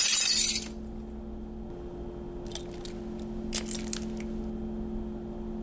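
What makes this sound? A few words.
glass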